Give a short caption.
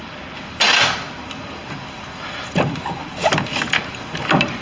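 Handling noise as an A/C compressor and its lines are worked loose by hand.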